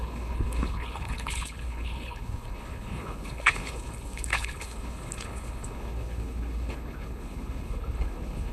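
Shallow canal water sloshing and trickling around an angler wading waist-deep, with a few sharp clicks about 0.5, 1.5, 3.5 and 4.5 seconds in.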